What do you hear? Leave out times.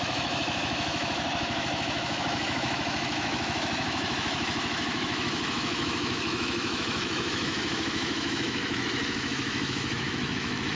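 Single-cylinder diesel engine of a two-wheel walking tractor running steadily under load as it drives a rotary tiller through mud.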